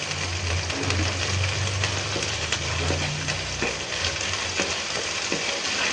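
Onions, green chillies and ginger-garlic paste sizzling in oil in a nonstick kadai while the masala is fried down, stirred with a wooden spatula that scrapes and taps against the pan. A low hum underneath fades out about three and a half seconds in.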